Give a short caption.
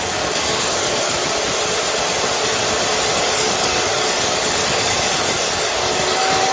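Hilti diamond core drill on a rig stand running steadily as its 180 mm core bit is fed into a wall: an even motor whine over a grinding hiss, with faint tones that come and go.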